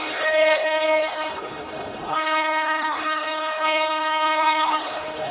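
A train's horn sounding in two long, steady blasts: the first ends about one and a half seconds in, and after a short break the second sounds for about three seconds. The noise of the passing train runs underneath.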